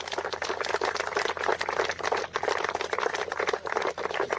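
Crowd applauding, many hands clapping at once, starting suddenly.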